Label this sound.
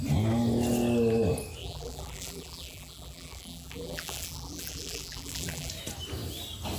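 cow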